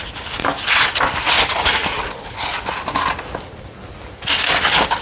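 Paper pages of a hardcover book being turned and leafed through, soft rustling with light clicks, then a louder riffle of pages near the end.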